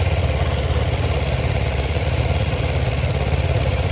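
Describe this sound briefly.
Kawasaki ER-6n motorcycle's parallel-twin engine running steadily on a light, even throttle as the bike rolls slowly through traffic: a fast, even throb with a rush of wind and road noise over it.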